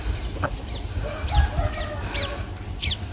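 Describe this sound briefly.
Chickens clucking faintly.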